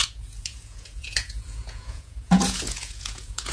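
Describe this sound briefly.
Hands handling plastic: irregular soft clicks, taps and scrapes from a clear plastic disc held over a bowl of slime.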